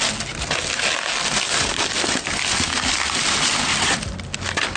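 Thin plastic carrier bag rustling and crinkling as it is handled close to the microphone, a dense crackle that eases off about four seconds in.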